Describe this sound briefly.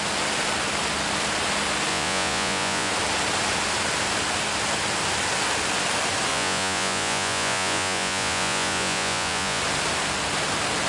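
Steady rush of airflow over the camera's microphone in flight, an even unbroken noise with a faint low hum underneath.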